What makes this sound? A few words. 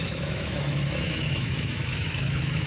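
traffic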